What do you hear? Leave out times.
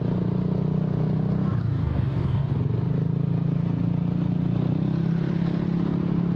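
Motorcycle engine running while riding in traffic.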